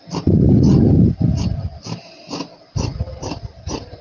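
Fabric scissors snipping through blouse cloth, about two crisp snips a second. Two loud, low, rough stretches of about a second each come in near the start and again near the end, louder than the snips.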